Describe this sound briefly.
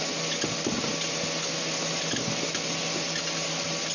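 Homemade chainsaw-blade shredder's spinning cutter running at speed, a steady whir with irregular scraping and rattling as a toy apple bounces on the blades and is ground down.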